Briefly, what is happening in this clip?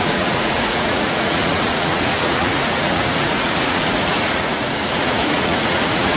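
Loud, steady rush of white water from the Niagara River rapids and falls.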